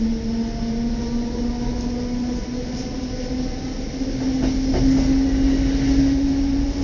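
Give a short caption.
Dutch NS Mat '64 Plan V electric multiple unit heard from inside the carriage as it accelerates. Its traction motors whine in several tones that climb slowly and steadily in pitch over a low rumble of wheels on track.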